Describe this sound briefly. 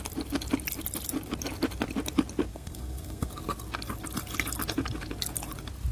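Close-miked biting and chewing of chalk: a dense, continuous run of crisp crunching crackles mixed with wet mouth sounds as the chalk turns to paste.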